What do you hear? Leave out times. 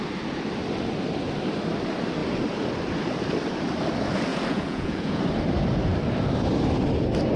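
Ocean surf breaking and washing up a sandy beach, swelling and easing with each wave, with wind rushing over the microphone.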